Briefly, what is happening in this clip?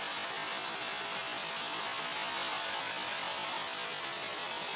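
Geepas drum vacuum cleaner running, a steady even rush of suction air with a thin high whine over it, as its floor brush is pushed across the floor.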